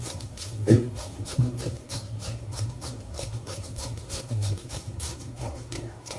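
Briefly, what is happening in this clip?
Fingernail raking along the teeth of a plastic comb held close to a microphone: fast, faint, dense ticking throughout.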